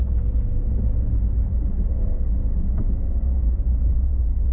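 Off-road 4x4 driving along a gravel track: a steady low rumble of engine, drivetrain and tyres, with a couple of sharp ticks about half a second and three seconds in.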